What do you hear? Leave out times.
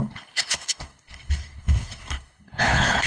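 Tarot cards being handled: a few faint taps.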